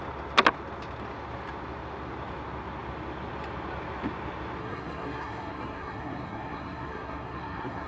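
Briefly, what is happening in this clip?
A semi-truck's diesel engine idling steadily, heard from inside the cab.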